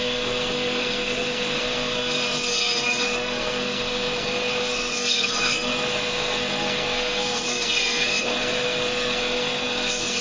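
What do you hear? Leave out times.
Electric band saw (bone saw) running with a steady motor hum, its blade slicing a whole hilsa fish into steaks.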